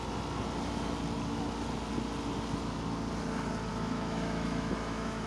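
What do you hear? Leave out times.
Small motorboat's engine running steadily under way, with a constant hiss of wind and water.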